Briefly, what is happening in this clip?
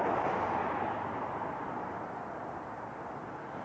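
Outdoor city noise.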